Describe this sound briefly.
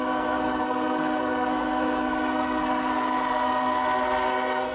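Freight train's lead diesel locomotive sounding its multi-note air horn for a grade crossing in the standard pattern.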